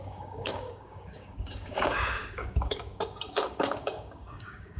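Cardboard toy box being opened by hand: scattered light clicks and taps, with a short stretch of rustling about two seconds in.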